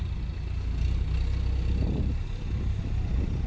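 Heavy diesel engine of the recovery machinery running steadily, a deep, even rumble.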